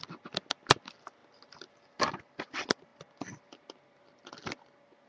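Small taps, clicks and scrapes of little toy items being handled and put into a doll-sized toy oven, with one sharp knock about a second in.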